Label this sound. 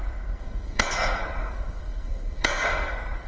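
pistol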